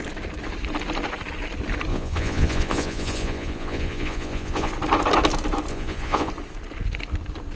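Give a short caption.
Mountain bike rolling downhill on a gravel track: tyres crunching over loose gravel and the bike rattling over bumps, with wind buffeting the microphone.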